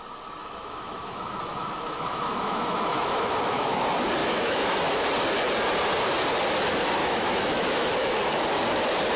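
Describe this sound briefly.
SBB RAe TEE Trans Europ Express electric trainset approaching and running through the station.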